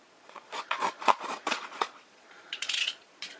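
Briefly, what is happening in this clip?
Bubble wrap and a small cardboard mystery-figure box being opened: a run of sharp crackles and clicks.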